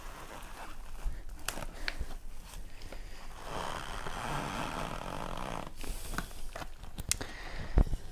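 Hands working green plant tape around a wet sphagnum moss pole: rustling and light clicks, with two raspy stretches of tape being pulled or torn, the louder and brighter one near the end.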